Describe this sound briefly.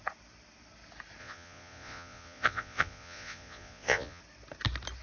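Handling noise: scattered sharp clicks and knocks of small hard objects being handled and set down.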